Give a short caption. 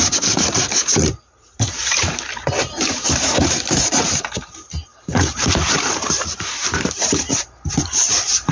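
Unboxing noise: a cardboard box being opened and shrink-wrapped trays of cup noodles handled, a dense crinkling and rustling of plastic wrap and cardboard. It breaks off abruptly several times.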